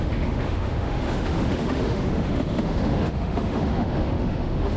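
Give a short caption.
Kangra Valley Railway 2 ft 6 in narrow-gauge passenger train running along the line, heard from an open coach window: a steady rumble of wheels on rail with clickety-clack over the rail joints.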